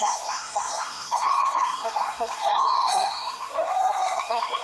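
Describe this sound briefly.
Tropical forest chorus: many birds calling with short rising and falling whistles and chirps over fast, steady pulsing trills.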